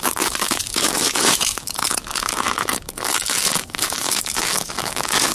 Soundscapes > Nature
Steps on ice. ice cracking. ice breaking.
breaking, ice